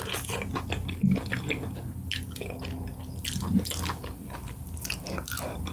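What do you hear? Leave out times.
Close-miked eating sounds: a person chewing and swallowing oat fufu with bitterleaf soup, many small mouth clicks and smacks over a low steady hum.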